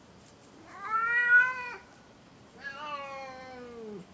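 Domestic cat meowing twice in long, drawn-out calls: the first, about a second in, is the louder, and the second drops in pitch as it ends.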